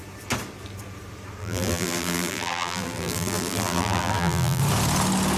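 A car door thumps shut, then a Porsche 928's V8 starts about a second in and revs loudly as the car pulls away, through a racing exhaust that sounds like a race car.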